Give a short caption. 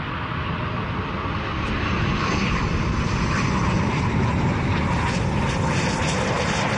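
Eurofighter Typhoon jet engines running.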